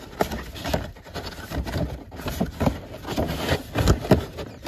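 Manila file folders in an expanding accordion file being leafed through by hand: irregular paper rustling and light taps and scrapes, with a few louder rustles around four seconds in.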